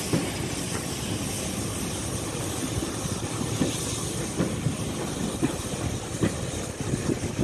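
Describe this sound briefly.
Steam-hauled passenger train rolling past at low speed, the coach wheels running over the rails with steam hissing.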